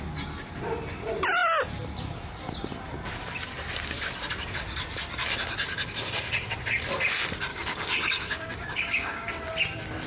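A dog gives one short, loud yelp that falls sharply in pitch about one and a half seconds in. After that come soft, irregular rustles and snuffles as the dogs move about and sniff among dry leaves.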